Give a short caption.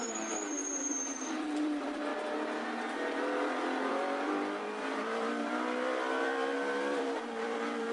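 Ferrari F430 GT3's V8 engine heard from inside the cockpit at racing speed. Its pitch climbs through the gears and drops back on downshifts, several times over.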